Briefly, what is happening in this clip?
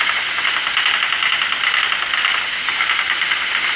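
Schacht Sidekick spinning wheel running steadily as it is treadled, its spinning flyer and bobbin giving a fast, even ticking with a soft whir while chain-plied merino yarn is drawn on.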